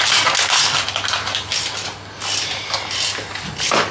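Irregular clicks and rustles of car parts and packaging being handled, with a sharper click about four seconds in.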